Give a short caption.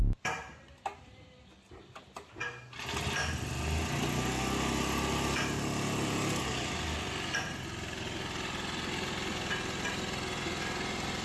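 Small gasoline engine of a MARATA MR431-3Z knapsack mist duster being started: a few sharp sounds and sputtering clicks.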